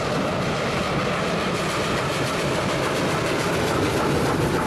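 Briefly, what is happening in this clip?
Freight train passing close with the 2-8-0 Consolidation steam locomotive working hard as a rear-end helper: steady rumble and wheel clatter of the cars.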